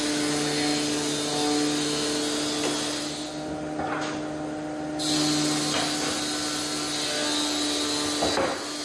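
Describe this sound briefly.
Felder AD 931 planer-thicknesser running with a steady hum while tulip wood boards are fed through and planed. A high cutting hiss comes and goes as boards pass through, broken by a single knock.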